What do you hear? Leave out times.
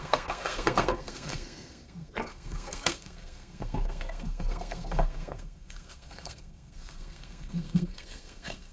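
Plastic wrap and tape on a sealed cardboard hobby box of trading cards crinkling and tearing as it is opened by hand, with foil card packs rustling as they are handled. The sound is a faint, irregular string of crackles and small taps.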